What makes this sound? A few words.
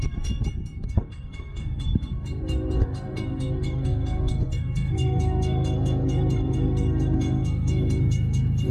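train horn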